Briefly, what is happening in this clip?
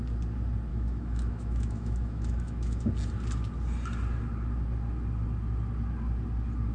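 Steady low background rumble, with faint scattered clicks and rustles from fingers handling a small crimped wire connector.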